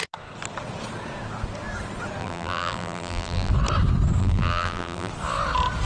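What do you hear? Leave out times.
Birds giving repeated crow-like caws.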